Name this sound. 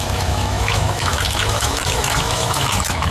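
plastic wrapper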